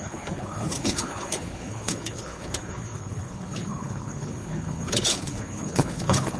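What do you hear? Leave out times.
Irregular metallic clicks and rattles from refrigerant hose fittings and tools being handled, over a steady low hum.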